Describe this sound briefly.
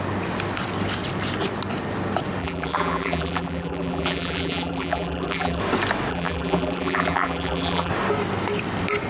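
A metal spoon tosses and stirs wet glass noodle salad in a stainless steel bowl. Repeated clicks and scrapes of spoon on bowl sound over a steady low hum.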